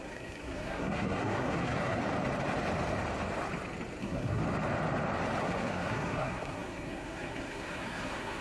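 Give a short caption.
SUV engine revving in three surges with its wheels churning water and mud.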